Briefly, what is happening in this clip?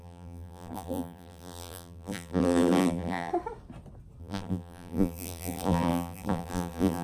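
Hands rummaging and rubbing through folded paper number slips in a ceramic mug, with scattered small clicks and clinks of a spoon and tin cans being handled.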